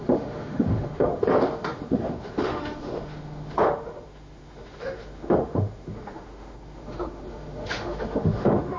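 Interior wooden door being opened and shut, with a run of sharp knocks and bangs, the loudest about three and a half seconds in and again near the end.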